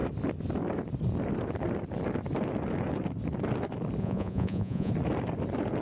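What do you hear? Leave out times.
Strong wind buffeting an outdoor camera microphone.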